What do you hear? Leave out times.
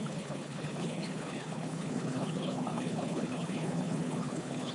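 Steady river water rushing and lapping around a canoe, with faint scattered small ticks and splashes.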